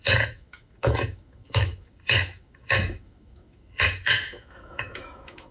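Metal fork clinking against a glass dish of noodles: about seven sharp clinks, roughly half a second to a second apart, with two in quick succession about three and a half seconds in.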